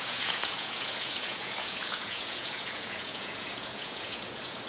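Gopchang (beef intestines) sizzling steadily on a tabletop grill pan.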